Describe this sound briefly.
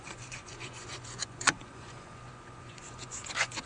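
Fillet knife cutting through a tripletail along its backbone: a run of short scraping, rasping strokes against bone and tough scales.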